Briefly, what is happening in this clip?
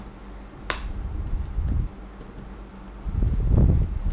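Computer keyboard typing: a run of light key clicks.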